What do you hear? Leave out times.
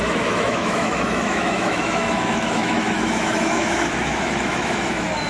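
JCB backhoe loader's diesel engine running under load, its pitch rising and falling as the front loader works the soil.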